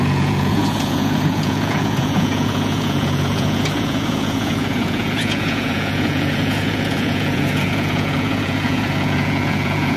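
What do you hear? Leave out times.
Diesel engines of a JCB 3DX backhoe loader and a John Deere tractor running steadily at a constant pitch, while the backhoe works its arm to load soil into the tractor's trailer.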